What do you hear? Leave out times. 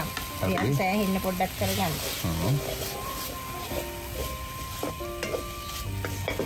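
Onion, garlic, green chilli and potato sizzling as they fry in an aluminium wok over a wood fire, stirred and scraped with a spoon.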